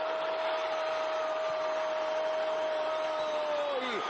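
A football commentator's long drawn-out goal shout ("Goooool"), one held note for about four seconds that drops in pitch as it ends, over a stadium crowd cheering.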